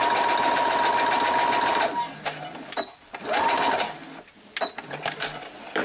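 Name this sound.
sewing machine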